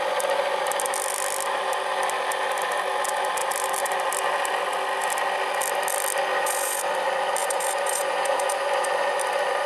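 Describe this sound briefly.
Rotary inverter (a brushed motor-generator) running steadily on a 24-volt supply: an even whine of several held tones, with a scratchy crackle from its carbon brushes riding on the spinning commutator.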